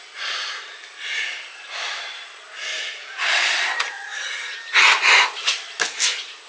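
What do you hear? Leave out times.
Heavy breathing of a person out of breath from doing burpees.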